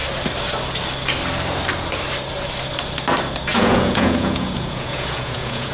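Bakery handling noise as sangak dough is pressed out by hand on a long-handled oven peel: scattered light knocks and clatter, with one loud knock about three and a half seconds in, over a steady low hum.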